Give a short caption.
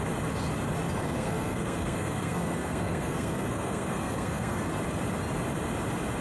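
Steady, even background noise, a hiss and low rumble with no distinct events.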